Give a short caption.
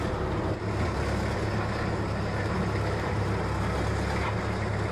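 Engine of a 1999 Jessop three-wheel road roller running steadily, with a low, even rumble.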